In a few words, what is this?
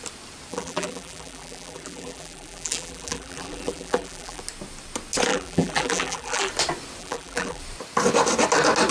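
craft knife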